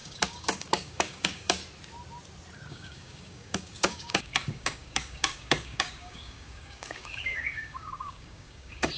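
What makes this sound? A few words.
wood chopping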